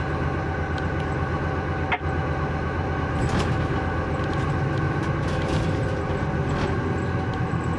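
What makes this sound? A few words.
locomotive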